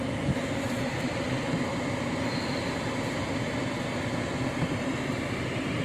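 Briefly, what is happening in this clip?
Steady car running noise heard from inside the cabin as the car rolls slowly along: engine and tyre noise with a low, even hum.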